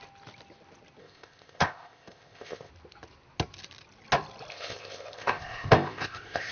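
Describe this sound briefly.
Food-prep clatter.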